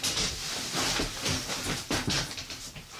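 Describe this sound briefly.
A run of about ten irregular knocks and clattering thumps.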